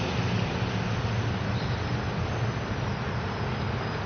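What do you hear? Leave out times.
Buses in street traffic.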